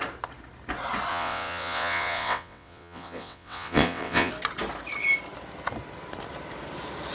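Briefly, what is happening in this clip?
Sticker paper being handled and trimmed on a sliding-blade paper trimmer.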